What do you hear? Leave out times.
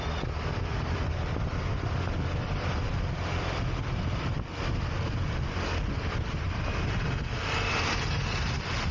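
Motorcycle on the move: the engine runs steadily under a low wind rumble on the microphone and road noise.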